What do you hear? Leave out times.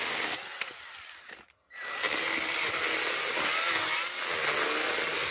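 Worx WG324E 20 V cordless mini chainsaw cutting into a thin wooden stump.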